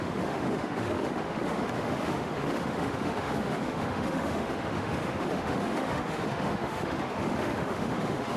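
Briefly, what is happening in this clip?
Wind rushing past an open window of a moving train, over the steady running noise of the train on the track.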